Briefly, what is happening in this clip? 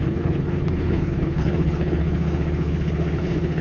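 Truck engine running steadily, heard from inside the cab while driving on an unpaved dirt road, with a steady low hum and some road noise.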